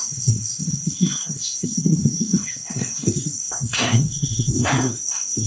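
Crickets chirping steadily at night, with faint low knocks and rustles underneath.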